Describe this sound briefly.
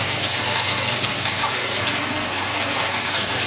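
Gasoline pouring from a plastic jug into a converted beer-keg fuel tank, a steady gush of liquid into the filler.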